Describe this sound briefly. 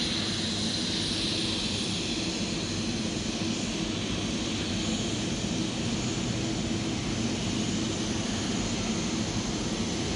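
Steady hum and hiss of TIG welding on a carbon steel pipe joint: the welding set and the pipe shop's machinery drone under the quiet arc.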